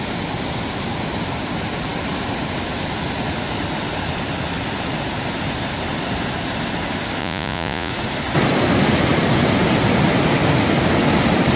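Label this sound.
waterfall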